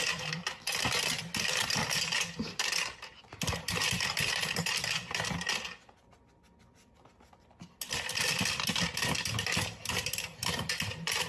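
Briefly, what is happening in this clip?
Plastic treat-dispensing wheel being spun by a small dog, with treats rattling and clattering inside the turning drum. It comes as dense runs of clicks in four long stretches with short pauses between.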